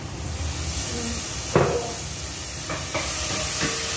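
Hot oil sizzling in a frying pan, swelling about half a second in and then hissing steadily. A sharp knock comes about two seconds in, then two lighter clicks.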